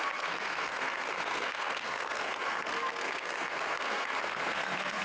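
Audience applauding, a dense steady patter of many hands clapping. Near the end a low steady hum comes in underneath.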